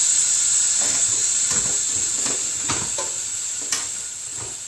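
Hiss of gas and fizz from a SodaStream bottle just carbonated with three presses, fading steadily, with a few faint taps in the middle.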